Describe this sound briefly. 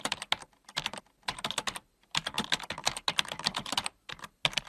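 Keyboard typing: rapid runs of key clicks with short pauses between them, a typing sound laid under text being typed out on screen.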